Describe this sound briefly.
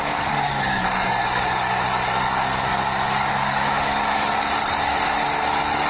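Swissauto 250 two-stroke twin-cylinder kart engine, heard on board at racing speed. Its revs climb in short steps through the gears, fall away, and climb again several times.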